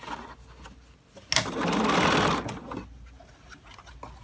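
BERNINA 770 sewing machine stitching in one short run of about a second, starting with a sharp click about one and a half seconds in. Quiet clicks come before and after it as the machine stops with the needle down so the work can be shifted.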